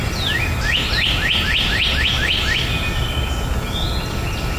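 Northern cardinal singing softly: a quick run of about eight rising whistled notes, then a few softer held whistles, with faint outdoor background noise.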